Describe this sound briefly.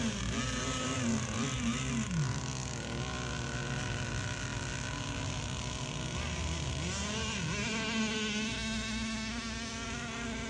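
Engines of radio-controlled racing boats running on the water, their pitch gliding up and down with the throttle.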